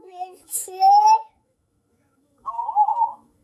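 A toddler babbling wordless baby talk into a phone, with gliding pitch and a drawn-out high note about half a second in, then a pause and a short burst of babble near the end.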